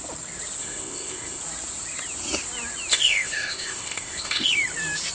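A steady, high-pitched drone of insects, with a bird's descending whistled calls twice, about three seconds in and again about four and a half seconds in.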